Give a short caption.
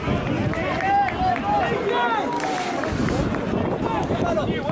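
Footballers shouting to each other across the pitch during play: several men's voices in short, overlapping calls, none of them clear words.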